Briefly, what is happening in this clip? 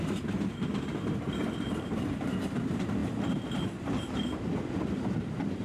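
R46 subway cars running on elevated track: a steady rumble of steel wheels on rail.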